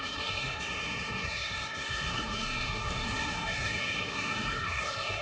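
German fire-engine two-tone siren (Martinshorn) sounding loudly, a high and a low tone in steady alternation.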